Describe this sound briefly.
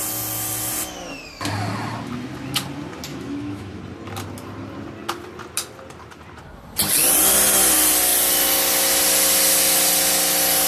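Parkside PHD 170 D2 electric pressure washer running, its pump motor humming steadily under the hiss of the water jet hitting a marble step.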